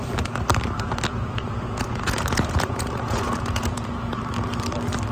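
Light rustling and crinkling with scattered small clicks, and a steady low hum that comes in about three and a half seconds in.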